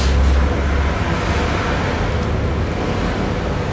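Steady low rumbling background noise with an even hiss, heaviest in the first second.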